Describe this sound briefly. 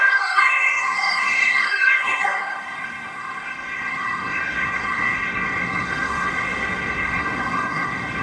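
Road traffic.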